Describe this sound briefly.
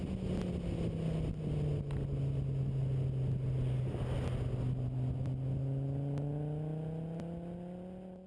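Volvo S60R's turbocharged five-cylinder engine heard through a stainless oval-tube catback exhaust while driving. The note dips.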